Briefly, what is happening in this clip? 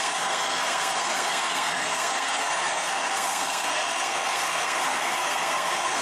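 Steady hiss from a small Corpet-Louvet 0-4-0 steam tank locomotive running along the track, heard right beside the engine. It is an even rushing noise with no distinct exhaust beats.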